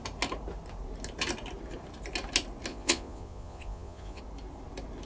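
Bobbin carrier and rotating hook of a Singer 201K sewing machine clicking as the carrier is worked back into place by hand: scattered light clicks and ticks of small metal parts, the sharpest about two and a half seconds in.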